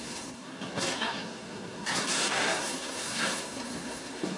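A glass baking dish clinking and scraping as it is slid onto a metal oven rack, with a sharp knock about a second in.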